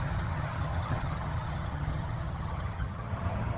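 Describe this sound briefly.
Scania R480 truck's inline-six diesel engine idling steadily, heard from inside the cab.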